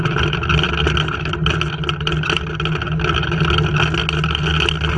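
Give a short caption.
Flying-fox (zipline) trolley running along its steel cable, a loud, steady rolling hum mixed with rushing air.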